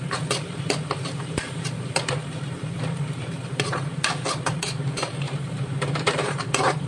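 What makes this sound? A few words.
stirring spoon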